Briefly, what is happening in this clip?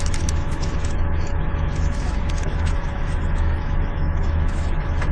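Coach bus heard from inside the passenger cabin while driving: a loud, steady low rumble of engine and road noise, with faint rattles.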